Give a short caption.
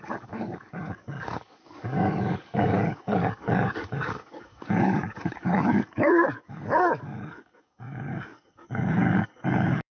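Hunting dogs baying at a paca cornered in its hole.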